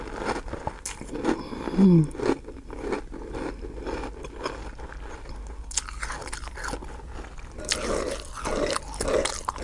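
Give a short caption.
Close-up chewing of a mouthful of Cap'n Crunch's Christmas Crunch cereal in milk: a steady run of small wet crunches.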